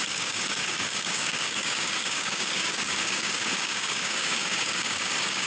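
Automatic glove knitting machine running: a steady, fast mechanical clatter of needles and carriage with a hiss.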